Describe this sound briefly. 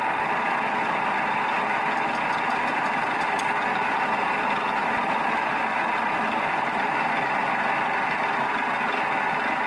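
Wasino LRS-55A lathe: two clicks.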